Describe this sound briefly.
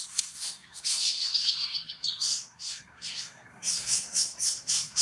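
Baby long-tailed macaque crying.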